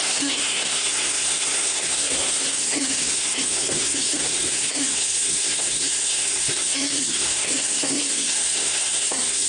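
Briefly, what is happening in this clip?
Sliced chilies and garlic sizzling in hot oil in a metal wok, with a metal spatula scraping and clinking against the wok as they are stirred.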